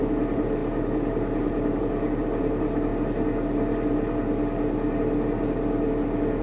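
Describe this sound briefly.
Steady hum of an electric motor running throughout, holding a few steady tones.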